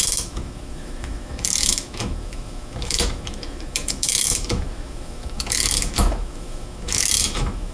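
Socket ratchet tightening the screw press of a nut splitter, clicking in short bursts about every second and a half as the handle is swung back, six times. Each turn drives the hardened steel wedge further in between the lock's plates.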